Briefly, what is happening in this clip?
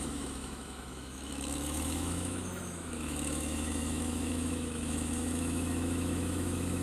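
Caterpillar D6R XL bulldozer's diesel engine working under load.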